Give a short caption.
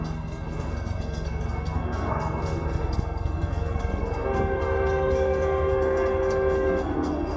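Diesel-hauled Metrolink commuter train approaching, its engine and wheels growing steadily louder.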